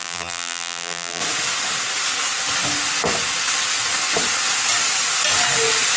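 Chopped vegetables sizzling as they sauté in a skillet, a steady hiss broken by a few sharp clinks of a utensil stirring them. The sizzle gets a little louder near the end.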